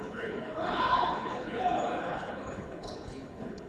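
Gymnasium background during a stop in a basketball game: faint voices from players and spectators calling out, strongest in the first half.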